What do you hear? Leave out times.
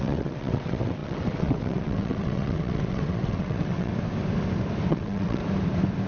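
Vehicle driving fast over desert sand, heard from inside the cab: a steady engine drone under loud wind buffeting the microphone, with frequent knocks and rattles from the jolting ride.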